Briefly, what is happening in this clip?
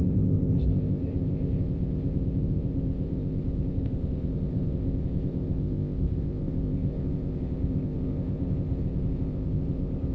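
Airbus A320 cabin noise heard from inside the cabin: a steady low rumble of the jet engines and airflow, unchanging throughout.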